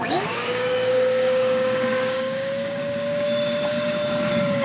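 A Bucket Head wet/dry shop vacuum is switched on: its motor spins up with a quickly rising whine just after the start, then runs steadily.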